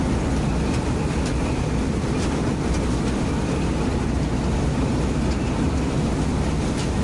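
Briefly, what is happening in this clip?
Combine harvester running while cutting crop, its engine and header machinery making a loud, steady drone without a break, with scattered sharp ticks over it.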